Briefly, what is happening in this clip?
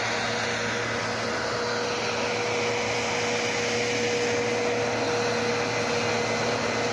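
Tractor with a front snow plow blade, its engine running steadily with a steady hum.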